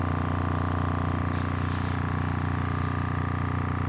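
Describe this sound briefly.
A 6.5-inch midbass speaker driver, unmounted in free air, playing a steady low bass tone.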